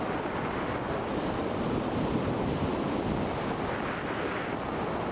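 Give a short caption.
Loud, steady wind buffeting the microphone of a camera mounted on a tandem hang glider's wing in flight, swelling and easing slowly.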